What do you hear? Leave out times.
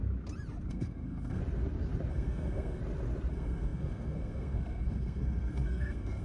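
Cabin noise of a Land Rover Defender being driven: a steady low engine and road rumble.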